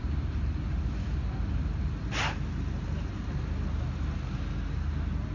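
Steady low drone of an engine running, with one short, sharp hiss about two seconds in.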